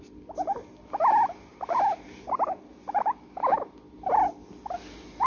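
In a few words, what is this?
guinea pig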